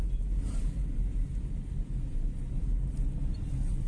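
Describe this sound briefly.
Moving car heard from inside the cabin: a steady, loud low rumble of engine and road noise, with wind buffeting the microphone.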